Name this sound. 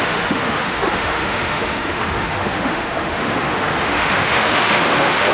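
water splashing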